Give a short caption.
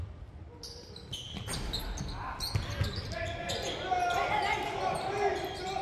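Basketball being dribbled and bounced on a hardwood gym floor, with indistinct voices of players and spectators calling out across a large gym throughout.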